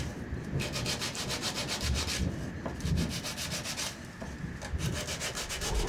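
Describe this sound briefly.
Small scroll-sawn wooden pieces being hand-sanded, rubbed back and forth on a sheet of sandpaper laid on a workbench. The strokes come in quick runs with short pauses between them, and there are a few soft knocks of wood on the bench.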